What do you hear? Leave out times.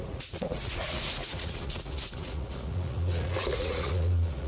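Rubbing and scraping handling noise close to the microphone as a DVD drive is moved about and fitted into a computer case.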